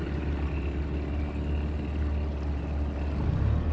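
Small outboard motors on aluminium tinnies running steadily, a low even hum.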